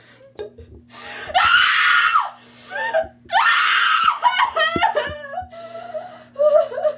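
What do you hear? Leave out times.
A girl's acted screams of fear.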